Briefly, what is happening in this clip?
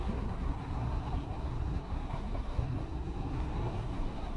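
BMW R1200RT boxer-twin engine running at road speed under heavy wind and road noise.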